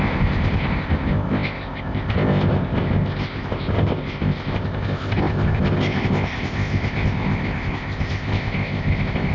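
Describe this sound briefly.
Wind buffeting the microphone over the steady road and engine noise of a Ford Mustang convertible driving at city-boulevard speed.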